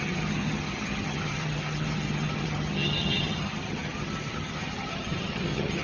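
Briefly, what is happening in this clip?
Roadside traffic noise.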